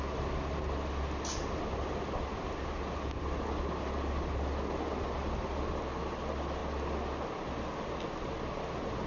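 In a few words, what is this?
rumble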